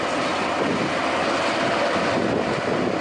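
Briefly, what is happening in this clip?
Heavy construction vehicles running, heard as a steady rough noise with wind buffeting the microphone.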